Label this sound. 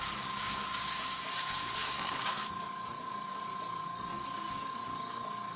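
airbrush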